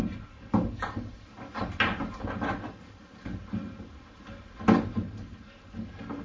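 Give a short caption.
Irregular knocks, clicks and rustles of heavy battery cables being handled, dragged and fed through the car's steel floor and body panels.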